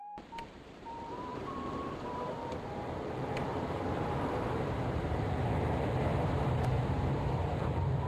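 Bus engine running as the bus drives, a steady low hum that grows louder over the seconds; a soft flute tune plays underneath.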